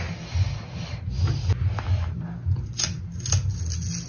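Thick peel of a green plantain being scored with a knife and pried off by hand: a handful of short, crisp snaps and rubs that sound like celery.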